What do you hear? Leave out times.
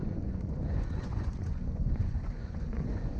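Wind buffeting the microphone as a mountain bike rolls along a dirt trail, a steady rushing rumble.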